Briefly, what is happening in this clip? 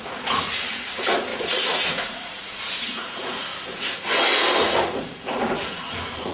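A woman blowing up a balloon by mouth.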